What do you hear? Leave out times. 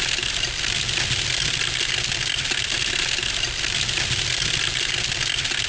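Crackling fire, a dense and steady patter of small crackles and pops that starts and stops abruptly.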